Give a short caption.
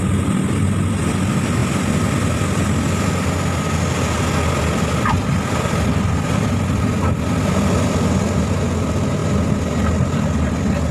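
Cabin noise of a small single-engine turboprop airplane during landing and roll-out: a steady, loud drone of engine and propeller with a high whine on top.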